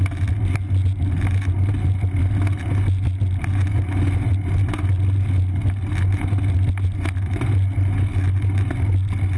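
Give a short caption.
Steady low rumble of a rolling bicycle picked up through a seat-post-mounted GoPro Hero 2 in its housing: wind and tyre-on-pavement vibration blend into a constant deep hum.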